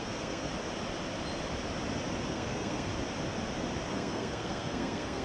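Steady rushing of whitewater river rapids, an even noise that doesn't change.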